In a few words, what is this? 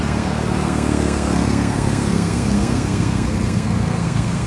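road traffic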